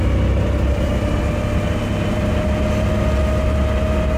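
Steady engine and road noise heard from inside a moving vehicle: a constant low rumble with a thin steady whine above it.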